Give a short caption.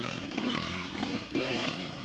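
Dirt bike engine ridden hard on a rough trail.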